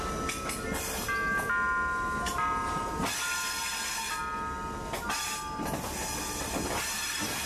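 Passenger train rolling on a curving track: a steady low rumble under high-pitched wheel squeal that jumps between several pitches.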